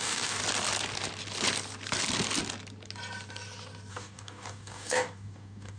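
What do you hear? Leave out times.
Clear plastic wrapping crinkling and tearing as it is handled and pulled off a stainless steel frying pan, with a few sharp knocks among the rustling.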